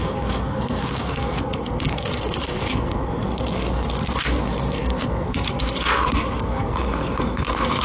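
Foam-bead slime (floam) being pressed and kneaded by hand: irregular crunchy crackles and pops as the beads are squeezed into the slime. The crackling is thickest in the second half.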